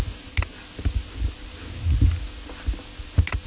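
Computer mouse clicks: three sharp clicks spread over a few seconds, with soft low thumps and a faint steady electrical hum between them.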